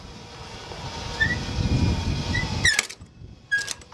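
A line is hauled through the mast fittings to run the spinnaker pole car along its newly glued mast track. A rumbling noise swells with two short rising squeaks, then the fittings give metallic clicks about three seconds in and again near the end.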